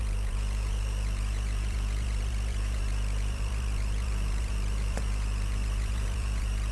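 Steady low electrical hum in the recording, with a single mouse click about four and a half seconds in.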